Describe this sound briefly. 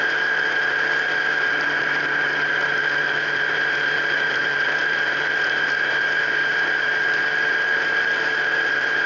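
Vehicle engine running at a steady speed close to the microphone, with a steady high whine over it and no change in pitch.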